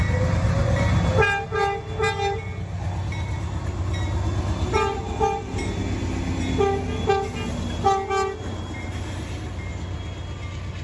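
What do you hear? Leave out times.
Norfolk Southern freight train's diesel locomotives passing with a steady heavy rumble.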